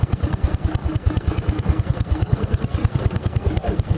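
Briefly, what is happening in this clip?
A river boat's motor running steadily, a rapid even engine beat with no break.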